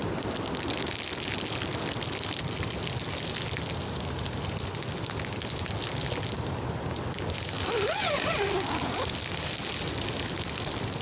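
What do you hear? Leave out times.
Wet sleety snow falling and pattering in a steady hiss of fine taps, as on tent and tarp fabric.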